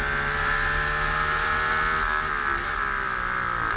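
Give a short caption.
Twin-engine dirt kart's engines running hard, their pitch rising as the kart accelerates and falling away into each corner, over and over, heard from on board the kart.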